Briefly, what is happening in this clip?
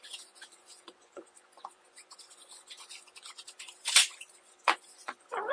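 Intermittent scraping, rustling and tapping of hand work on a table: a craft knife cutting through cardboard along a metal ruler, the cardboard being handled, and glass sheets and aluminium tape being handled.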